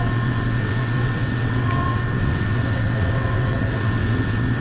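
Inside an E217-series commuter train standing at a station, with a steady electrical hum and air-conditioning fan noise. A few faint, brief tones sound in the background.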